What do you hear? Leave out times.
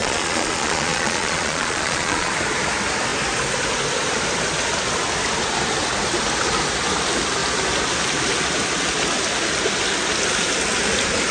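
Shallow rocky creek water running over and around stones, a steady rushing and rippling.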